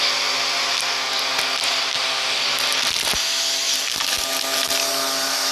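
Vacuum cleaner running steadily through its hose nozzle on a rug, with sharp clicks and rattles as small hard debris is sucked up, most of them clustered a little after the middle.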